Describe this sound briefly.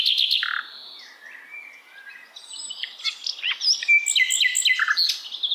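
A songbird singing: quick varied chirps and twitters throughout.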